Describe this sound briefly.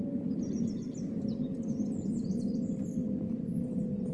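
Outdoor ambience: birds chirping in short repeated high notes over a steady low rumble, with a faint hum that slowly falls in pitch.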